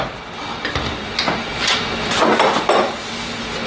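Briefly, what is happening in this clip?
Handling clatter of a Milwaukee Portaband saw being taken from its case, seated in an aluminum wall mount and fitted with its metal table: a string of irregular knocks, clacks and rattles of metal and plastic, with the saw not running.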